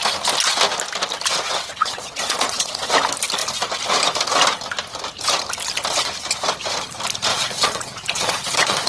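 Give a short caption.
Hands splashing and swishing water in a metal basin while scrubbing duck eggs, with water pouring off the hands.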